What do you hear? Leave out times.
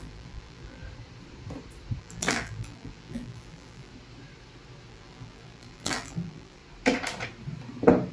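Hand wire stripper clicking and snapping as it cuts and pulls the insulation off electrical wires.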